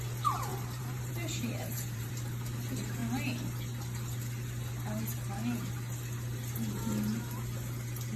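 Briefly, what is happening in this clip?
Steady low hum and running water from an aquarium's circulation equipment, with faint voices now and then in the background.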